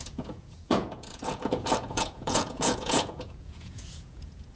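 3/8-inch socket ratchet clicking as it backs a nut off a range terminal block stud: one sharp click about a second in, then a run of ratchet clicks at about four a second that stops a little past three seconds in.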